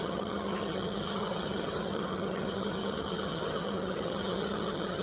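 Dental drill whining at a high pitch that wavers as it works on a tooth, cleaning out the fissures and a small cavity without anaesthesia, over a steady hum and hiss from the dental unit.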